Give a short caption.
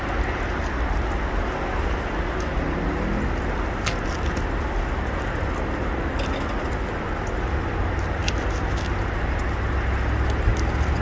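Steady low rumbling background noise, with a few sharp clicks and knocks of a cleaver against the wooden cutting board as a burbot is cut.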